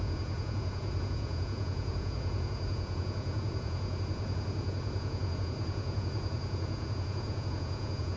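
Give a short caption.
Zanussi washing machine's drum motor speeding up into a spin.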